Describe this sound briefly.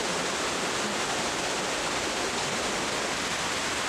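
Steady, even outdoor hiss with no distinct events, such as wind in the foliage or distant running water gives.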